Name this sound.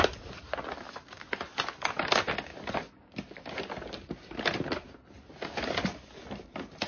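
paper wrapping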